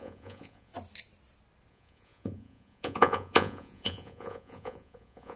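Metal clicks and knocks of a 10 mm nut driver working loose the screws that hold a washing machine's spin actuator to its drive unit. A few light ticks, a short quiet gap, then a cluster of sharper clicks about two and a half to three and a half seconds in.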